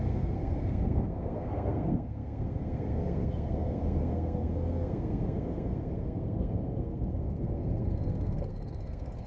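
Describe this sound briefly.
Motorcycle engine and wind noise while riding.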